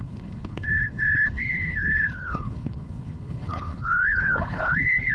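A person whistling a wandering tune in two phrases of about two seconds each, with a short pause between them.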